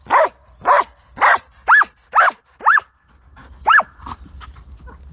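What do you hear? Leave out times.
Belgian Malinois panting hard close up while digging in loose soil.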